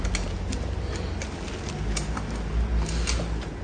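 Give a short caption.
Scattered light clicks and taps from hands and tools handling parts on a scooter's open cylinder head, over a low steady hum.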